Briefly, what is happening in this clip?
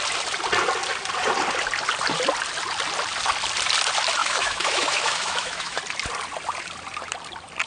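A frenzied school of mullet splashing and churning the shallow water surface as jacks chase them.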